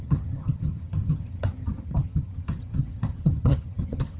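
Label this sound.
horse hooves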